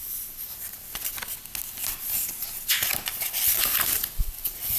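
Pages of a paperback picture book being handled and turned: quiet paper rustling and light clicks, with a soft low bump about four seconds in.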